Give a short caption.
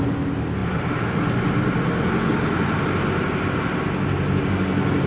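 Otokar M-2000 minibus's noisy air-cooled Deutz F4L912 four-cylinder diesel running while the bus is under way, heard from inside the cabin.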